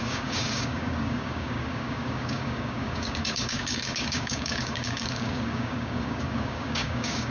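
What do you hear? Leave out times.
Aerosol rattle can of clear coat: a stretch of rapid rattling as the can is shaken.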